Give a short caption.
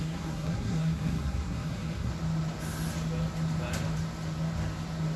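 Interior of a city bus on the move: a steady low drivetrain hum and road rumble, with scattered rattles and clicks from the cabin.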